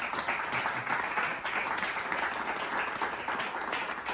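A small audience applauding: many hands clapping steadily, with no break.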